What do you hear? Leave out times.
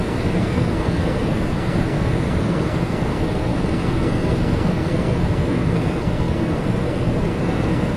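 Cockpit noise of a Cessna Citation XLS twin-turbofan business jet on final approach and landing: a steady, loud rush of airflow and engine noise with a faint engine whine.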